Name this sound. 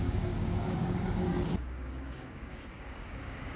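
vehicle engine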